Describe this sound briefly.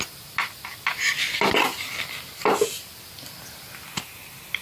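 Irregular small clicks, taps and light scrapes of hard plastic and metal parts being handled and fitted together while a car door lock mechanism is reassembled by hand.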